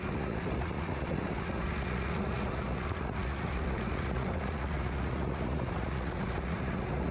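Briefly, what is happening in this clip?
Yamaha Phazer two-stroke twin snowmobile engine in a go-kart, heard from the driver's seat.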